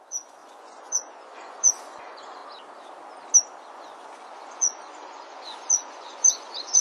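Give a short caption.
Common kingfisher calling.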